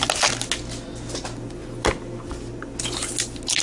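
Foil wrapper of a Topps Chrome Football card pack crinkling and rustling in the hands, briefly at the start and again near the end, with a single sharp click about two seconds in.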